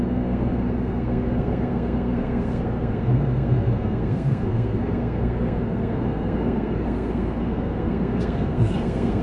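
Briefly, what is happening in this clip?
Car driving, heard from inside the cabin: steady road and engine noise.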